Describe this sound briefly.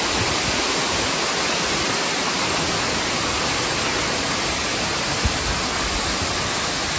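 Steady rushing of falling water, a waterfall or cascade on a rainforest creek.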